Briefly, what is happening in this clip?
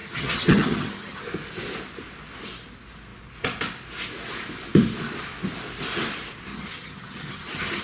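Two grapplers in gis scrambling on a foam mat: fabric rustling and sliding, with scattered thumps of bodies and hands landing on the mat.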